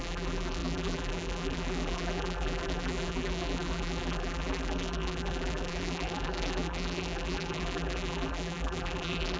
Sound effects > Other
Hotel corridor atmosphere
Recorded in a hotel corridor on the Greek island of Syros. Faint, distant, echoey voices can be heard, as well as some distant, nondescript sounds. The Zoom H2essential recorder was used to record this sound.